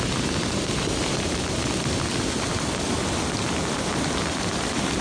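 Steady rain falling, a constant rushing hiss with fine pattering drops through it, over a low rumble of wind and surf.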